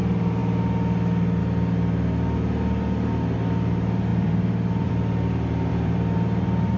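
A steady, loud low motor hum with no change in pitch.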